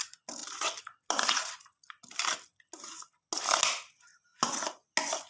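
A spoon mixing potato chunks with spices in a stainless steel bowl: about eight irregular scraping, squishy strokes with short pauses between them.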